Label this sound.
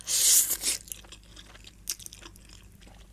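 noodle slurping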